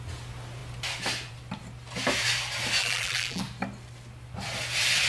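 Metal parts and tools clinking and knocking against the cast iron frame of an old letterpress while it is being taken apart, with two longer rasping scrapes, the second near the end.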